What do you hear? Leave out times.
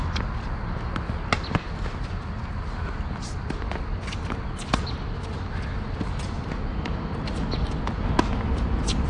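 Tennis balls struck by racquets and bouncing on a hard court during a rally.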